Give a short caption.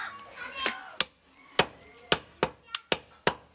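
Large butcher's knife chopping goat meat on a wooden stump block.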